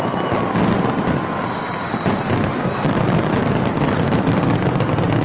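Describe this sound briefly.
Fireworks grand finale: a dense, continuous barrage of aerial shell bursts and crackle with no let-up.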